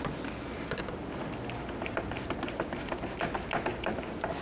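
Scattered light clicks and ticks of a flat-blade screwdriver tightening a hose clamp on a rubber air intake tube, with a few sharper clicks in the last second and a half.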